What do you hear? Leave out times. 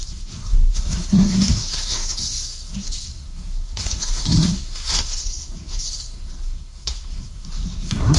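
Plastic zip-lock bag crinkling in short bursts and a metal spoon scraping as potassium nitrate and sugar powder is spooned into it on scales, with a few short low sounds in between.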